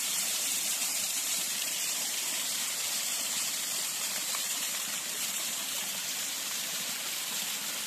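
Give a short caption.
Water of a small waterfall cascading over rock ledges and splashing onto the rocks below, a steady rush of falling water.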